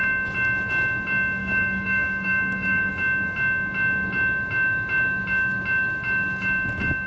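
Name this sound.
level crossing bell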